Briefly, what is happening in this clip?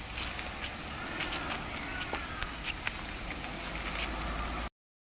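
Steady high-pitched insect chorus in woodland.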